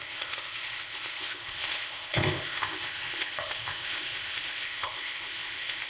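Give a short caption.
Sliced onion, garlic, celery, carrot and potato sizzling in olive oil in a frying pan while a wooden spoon stirs them, knocking and scraping against the pan.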